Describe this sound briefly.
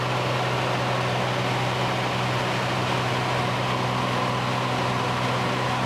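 Cessna U206G's six-cylinder piston engine and propeller running steadily in flight, heard inside the cockpit as a constant low hum over a broad rushing noise.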